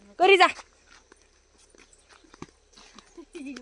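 A woman's short loud call about half a second in, then faint footsteps and scattered small clicks on a dirt path, with quiet voices near the end.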